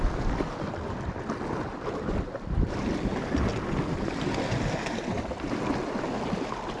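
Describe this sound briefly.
Sea waves washing against a rocky shore, a steady surging wash, with wind rumbling on the microphone.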